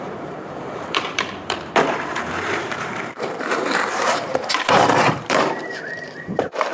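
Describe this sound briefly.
Skateboard wheels rolling over rough asphalt, broken by sharp clacks of the board popping and landing.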